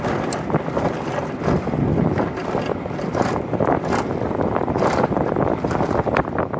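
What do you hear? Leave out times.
Class 3 land yacht under sail over concrete: a steady rush of wind on the microphone mixed with the rumble of its wheels, with scattered light knocks and clicks.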